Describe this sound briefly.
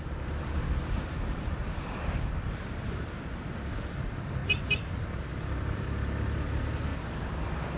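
Motorcycle engine running steadily while riding along a street, with heavy wind rumble on the bike-mounted camera's microphone.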